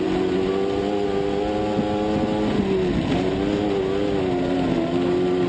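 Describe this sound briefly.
A dwarf race car's motorcycle-derived engine running hard at full race pace.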